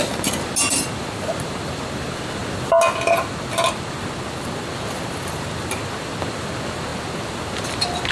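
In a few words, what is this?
camp gear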